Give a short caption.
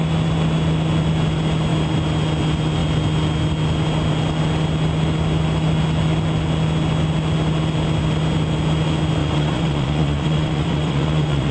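Electric motor and propeller of a HobbyZone Super Cub RC plane with an E-flite Park 480 motor, heard from a camera on board in flight: a steady hum with a thin high whine over rushing air noise.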